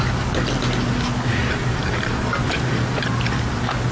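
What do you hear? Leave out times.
A person chewing and biting a grilled mutton chop, with scattered small wet clicks of chewing throughout. A steady low hum sits underneath.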